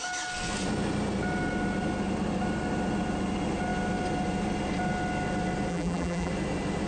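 2005 Chevy Blazer's 4.3 L Vortec V6 cranks briefly and catches within about half a second, then idles steadily: the first start after the fuel pump and fuel tank pressure sensor were replaced. A dashboard warning chime repeats on and off for the first six seconds or so.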